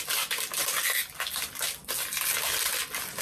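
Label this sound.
snack wrapper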